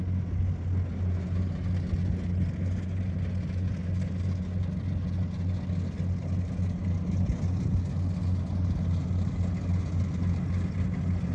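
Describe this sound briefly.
Compact rice combine harvester's diesel engine and threshing machinery running with a steady low drone.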